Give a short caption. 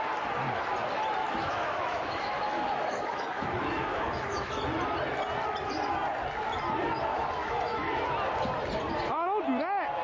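Basketball dribbled on a hardwood gym floor, over a steady hubbub of voices from the spectators and players.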